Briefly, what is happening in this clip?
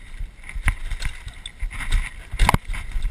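Mountain bike riding fast down a dirt singletrack: wind buffeting the action-camera microphone over the rumble of knobby tyres on dirt and the clatter of the bike.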